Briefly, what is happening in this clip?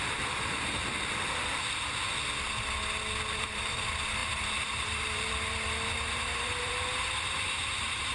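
Suzuki sport motorcycle engine pulling hard at speed under heavy wind rush.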